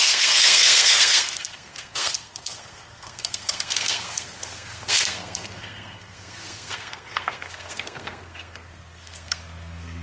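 Clear release liner being peeled off a sheet of window tint film: a loud crackling rip for about the first second and a half, then scattered short plastic crinkles as the film is handled. A faint steady low hum comes in about halfway through.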